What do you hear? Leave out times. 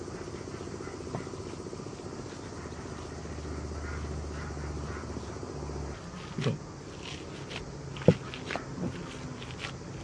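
Hands squishing and kneading minced kofta mixture in a bowl, with scattered sharp clicks and knocks, over a steady drone of insects.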